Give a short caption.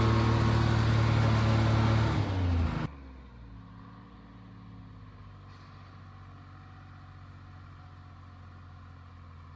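Timberjack skidder's diesel engine running steadily.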